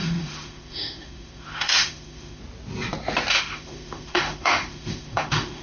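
Plates and cutlery being set down and moved on a table: one sharp clink about one and a half seconds in, then a scatter of lighter clicks and knocks.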